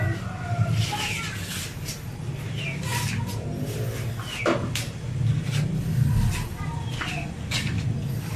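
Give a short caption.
Several short, high chirping animal calls, each falling in pitch, with a few sharp clicks over a steady low hum.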